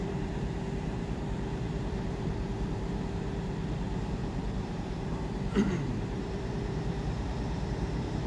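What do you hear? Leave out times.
Heavy diesel engine running steadily at a constant low hum.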